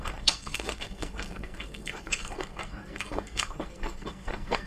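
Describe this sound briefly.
Close-miked biting and chewing of large whole shrimp: a dense run of small, sharp crackles and crunches as the shells and flesh are bitten and pulled apart.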